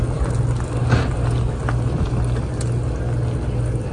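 Egg rolls shallow-frying in hot oil in a skillet, browned to a deep golden colour: a steady sizzle and bubbling with a few small pops, over a low steady hum.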